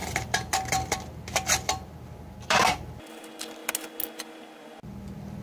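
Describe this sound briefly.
Tea powder trickling from a foil ration packet into a steel canteen cup, the packet crinkling.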